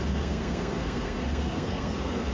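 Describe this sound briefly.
Stream water rushing and splashing over rocks in small rapids: a steady rush with an uneven low rumble underneath.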